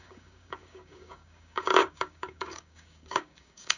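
Sharp fabric scissors cutting through a T-shirt, a few separate crisp snips with cloth shifting in between, and one louder short burst about halfway through.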